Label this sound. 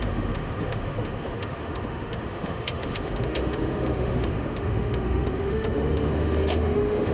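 car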